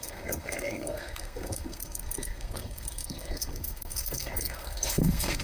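Light metallic clinking and rattling, many small ticks in quick succession, as hooks and tools are worked to unhook a small musky at the boat's side. A single loud thump comes near the end.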